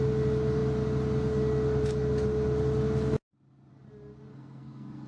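Volvo wheeled excavator's diesel engine running steadily under a constant high whine, cut off abruptly a little over halfway through; after a moment of silence a much fainter engine sound comes back in, slowly getting louder.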